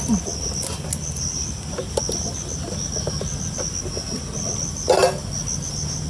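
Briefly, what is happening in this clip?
Steady, high-pitched chorus of chirping insects.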